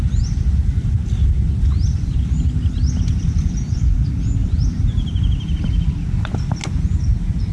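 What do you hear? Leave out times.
Outdoor ambience.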